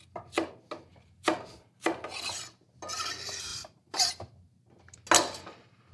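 Kitchen knives chopping on wooden cutting boards, cubing butter and dicing vegetables: irregular sharp knocks of the blades on the wood, with two short scraping sweeps of a blade across a board between about one and a half and three and a half seconds in.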